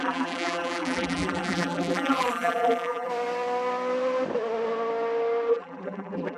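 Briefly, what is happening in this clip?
Race car engine running hard at high revs.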